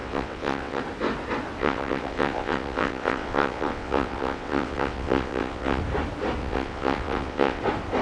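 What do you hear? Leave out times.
Steam locomotive exhaust beating in a rapid, even rhythm as LMS Royal Scot class 4-6-0 no. 46100 works a train toward the listener, the chuffing growing louder as it approaches.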